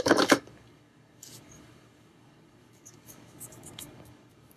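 Handling noises: a quick rattling cluster of clicks about a quarter of a second in, then a few faint scattered clicks.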